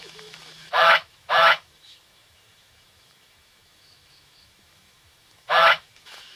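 A goose honking: two short, loud honks in quick succession about half a second in, then a single honk about five and a half seconds in.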